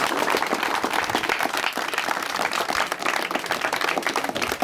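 Audience applauding, with many hands clapping.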